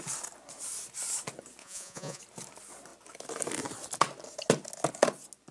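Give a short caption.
Paper rustling and crinkling in irregular bursts as hands press and smooth decoupage paper onto a ring binder, with a few sharp clicks and knocks in between.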